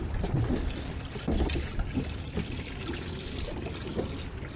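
Small waves lapping against the hull of a small fishing boat, with scattered light knocks and one sharper knock about one and a half seconds in.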